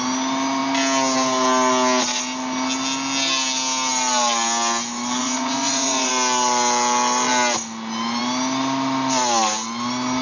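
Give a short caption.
Forestry mulcher grinding trees.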